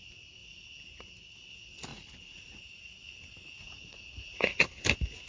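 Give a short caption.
A steady high-pitched insect drone from the forest, several even tones held without a break.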